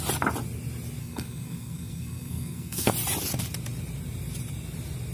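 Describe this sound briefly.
Paper instruction manual being handled.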